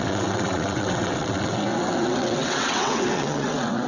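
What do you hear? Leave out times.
Two drag-racing cars launching off the line and accelerating hard down the strip, engines at full throttle.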